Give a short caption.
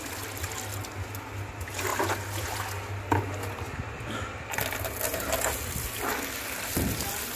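Water splashing and sloshing as leafy greens are rinsed by hand in a plastic tub.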